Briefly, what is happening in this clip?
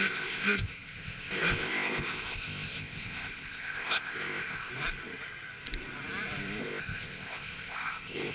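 Motocross bike engine heard from on the bike while riding, its note rising and falling over and over as the rider opens and closes the throttle.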